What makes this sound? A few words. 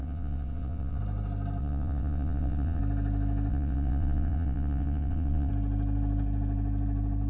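pickup engine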